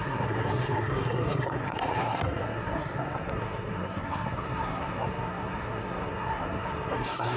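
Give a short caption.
Steady rumble of city street traffic from motorbikes and cars.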